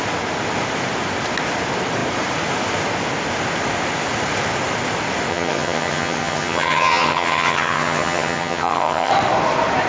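Airport terminal background noise: a steady, even hiss of the building's air handling and hall noise heard from inside the terminal. Distant voices come in briefly about six and a half seconds in and again near the end.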